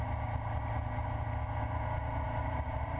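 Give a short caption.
Ural sidecar motorcycle's flat-twin engine running steadily at cruising speed, with wind noise.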